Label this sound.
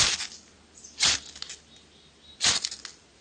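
hand saw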